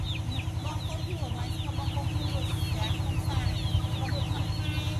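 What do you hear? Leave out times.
Chickens peeping and clucking.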